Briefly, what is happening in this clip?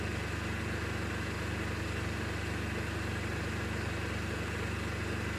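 Tractor engine idling steadily throughout.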